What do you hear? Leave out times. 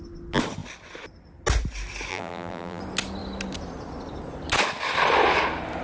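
Revolver shots from a Taurus Tracker firing .38 Special: a run of sharp cracks.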